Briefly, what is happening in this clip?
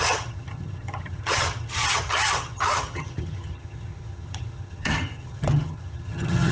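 Cordless drill/driver run in short spurts, backing out the four screws that hold a wooden chair back to its metal frame.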